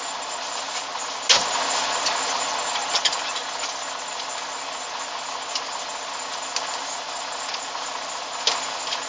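Crickets chirping steadily under a faint low hum, broken about a second in by a single sharp, loud click, with a couple of faint clicks later.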